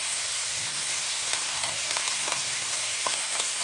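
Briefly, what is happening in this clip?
Wet paste of mustard seed, ginger and green chilli sizzling hard in hot mustard oil in a kadai, its water boiling off just after going into the oil. A loud, steady hiss that slowly eases, dotted with small pops and crackles.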